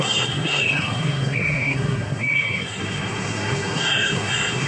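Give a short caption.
Motorcycle engine of a three-wheeled mishuk passenger vehicle running on the move.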